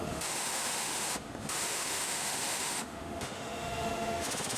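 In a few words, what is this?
minigun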